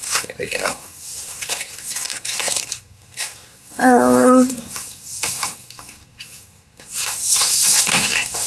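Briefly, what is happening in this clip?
The ribbon loops and tails of a large ribbon bow rustling and crinkling as they are handled and rearranged. The sound comes as many short, irregular scratchy rustles.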